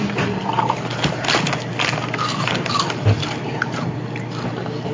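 Someone biting and chewing crunchy Hot Cheetos, with irregular crunches and mouth clicks.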